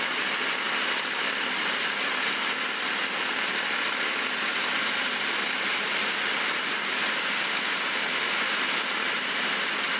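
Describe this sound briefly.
Road and driveline noise under a moving Chevrolet Silverado 2500HD beside its spinning driveshaft: a steady rush with a faint whine.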